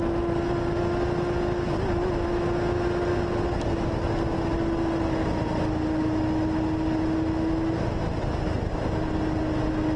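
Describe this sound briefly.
Sportbike engine running at a steady high speed, its note held fairly even and creeping slowly higher with a few small steps, under heavy wind rush on the microphone of a motorcycle-mounted camera.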